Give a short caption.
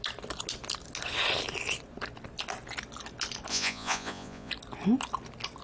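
Close-miked eating of steamed clams and mussels.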